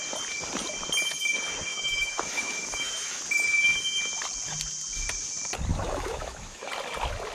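A steady high-pitched insect buzz, like a summer cicada, cuts off suddenly about six seconds in. Short, thin, high notes repeat through it. Low rumbles and thumps follow near the end.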